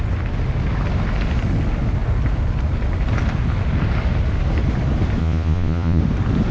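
Wind buffeting the action camera's microphone as a steady low rumble, with the crunch and rattle of mountain-bike tyres rolling over loose gravel.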